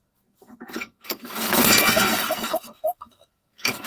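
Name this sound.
lawn mower engine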